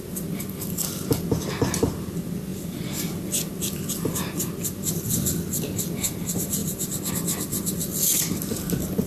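Foam sponge brush dabbing and blotting paint onto the edges of a stack of thin wooden shutter pieces: faint soft scratchy dabs, with a few small clicks about one and a half seconds in and a louder scrape near the end, over a low steady hum.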